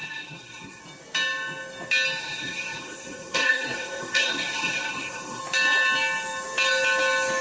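Steam locomotive's bell ringing, struck about once a second as the 1870s locomotive Torch Lake rolls into the station. Steam hisses more loudly near the end.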